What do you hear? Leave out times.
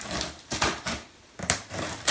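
A cardboard shipping box being cut open and handled.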